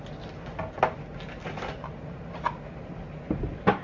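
A few light knocks and rustles of cardboard advent calendar boxes being handled and passed, with a sharper knock about a second in and a cluster of knocks near the end, over a faint steady low room hum.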